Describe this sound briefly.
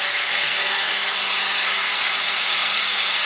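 Vacuum suction running through a small cyclone dust separator: a steady rush of air through the hose.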